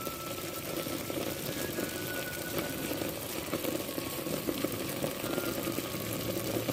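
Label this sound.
simmering pot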